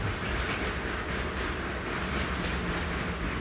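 A train running on the track: a steady rumble and rattle of wheels on rails, with faint irregular clicks.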